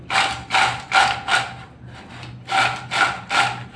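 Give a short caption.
Crisp fried potato chips tossed and shaken in a ceramic bowl to coat them with chilli powder, giving a dry, crunchy rattle.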